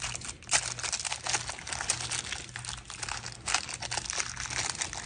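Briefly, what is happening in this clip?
Clear plastic wrapping crinkling irregularly as small action-figure parts are unwrapped by hand.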